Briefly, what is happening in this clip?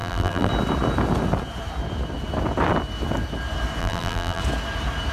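Diesel locomotives idling in a locomotive shop yard: a steady low rumble with a steady high whine on top. Now and then there is a short hiss of air.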